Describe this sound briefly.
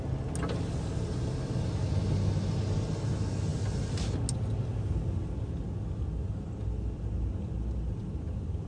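Vehicle engine and road rumble heard from inside the cab while driving slowly.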